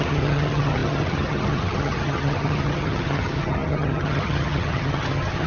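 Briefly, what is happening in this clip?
Yellow diesel multiple unit approaching on the track, its diesel engine giving a steady low rumble.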